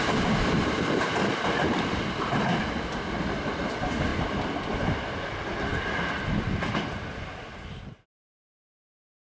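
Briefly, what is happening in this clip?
Hankyu 1300 series electric train pulling away, its Toyo Denki IGBT VVVF inverter (RG6021-A-M) driving the traction motors.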